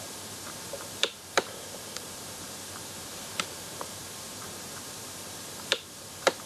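Stylus clicking and tapping on a writing tablet, about six short sharp clicks spread irregularly over a steady faint hiss.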